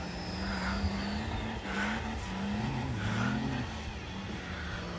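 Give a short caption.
Diesel 4x4 engines revving hard in snow, their pitch rising and falling again and again.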